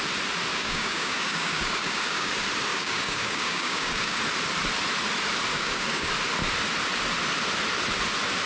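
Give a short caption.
Waterfall and its cascading rocky creek rushing, a steady even hiss, with a few faint soft thumps.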